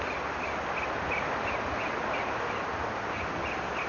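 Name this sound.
fishing reel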